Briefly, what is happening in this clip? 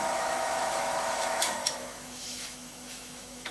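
CNC-converted Central Machinery mill cutting a graphite mold block with an end mill.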